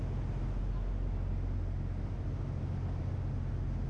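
A boat's engine drones steadily under the rush of water and wind noise on the microphone.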